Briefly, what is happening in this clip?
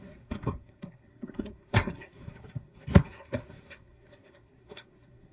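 Metal knocks and clunks of a lathe chuck change: the three-jaw chuck comes off and a heavy four-jaw chuck is fitted onto the spindle nose. Scattered clicks.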